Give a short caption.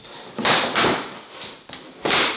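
Luxury vinyl planks being laid and locked together by hand on a subfloor: repeated bursts of rapid knocks and clacks, with short pauses between them.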